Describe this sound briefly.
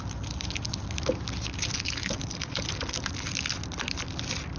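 Thin clear plastic protective film crinkling and tearing as it is picked and peeled by hand from around a smoker's control-panel knob.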